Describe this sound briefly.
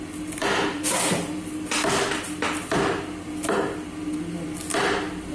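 A chef's knife chopping bitter melon on a wooden cutting board: irregular sharp knocks of the blade hitting the board, some in quick runs, over a steady low hum.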